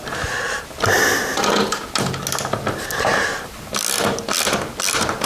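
Ratchet socket wrench clicking as a nut is tightened onto a quarter-inch bolt. It is soft and irregular at first, then a quick run of sharp clicks over the last two seconds.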